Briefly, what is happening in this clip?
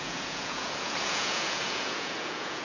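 Ocean surf.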